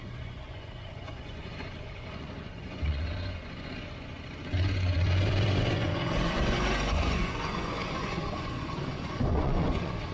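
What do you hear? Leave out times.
Motorcycle engine running on a steep, winding climb, its note rising and falling with the throttle.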